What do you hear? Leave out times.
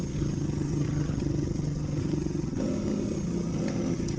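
Dirt bike engine running under varying throttle while being ridden off-road.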